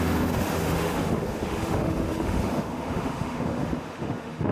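Bell 206L LongRanger helicopter flying overhead and away. Its turbine and two-blade rotor sound fades steadily over a few seconds. Near the end, a few thumps of wind on the microphone.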